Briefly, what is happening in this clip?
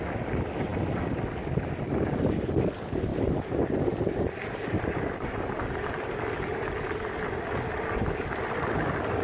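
Recumbent trikes rolling fast on a gravel trail: tyre crunch and wind rushing over the microphone.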